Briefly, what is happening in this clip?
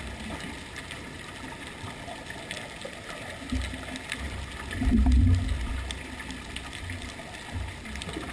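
Underwater ambience picked up through a camera housing.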